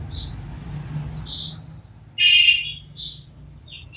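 A small bird chirping in short, high calls several times, the loudest a longer buzzier chirp about two and a half seconds in, over a faint steady low hum.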